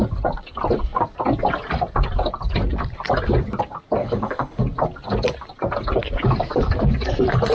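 Irregular rustling and knocking of a cloth towel being handled right against the microphone while a small black bream is gripped for unhooking, over a low rumble.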